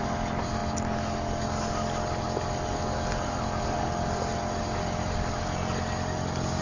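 Motorboat engine running steadily: an even, low drone that holds the same pitch throughout.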